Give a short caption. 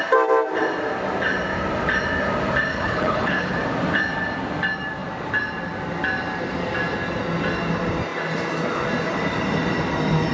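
Amtrak passenger train passing at speed.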